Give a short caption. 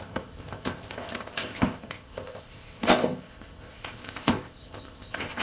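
Hands handling and fitting parts on a motorcycle: scattered clicks, knocks and rustling.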